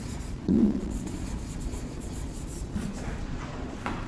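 Marker pen writing on a whiteboard: quiet strokes with one sharp tap of the tip against the board a little under a second in.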